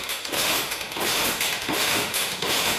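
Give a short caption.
A ratchet wrench clicks as the new spark plug is screwed into the cylinder head.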